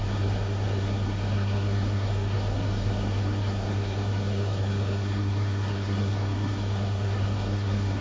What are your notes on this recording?
Mikrofon innen / microphone inside, (Zoom H2, builtin mics, 120°)